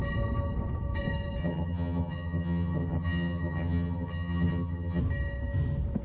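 Pennsylvania Railroad #331's bell ringing about once a second over the steady low rumble of the locomotive rolling along the track, with scattered clicks from the wheels.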